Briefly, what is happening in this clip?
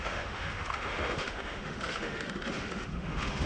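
Mountain bike rolling down a dry dirt trail: steady tyre noise on the dirt with a continual clatter of small rattles and knocks from the bike.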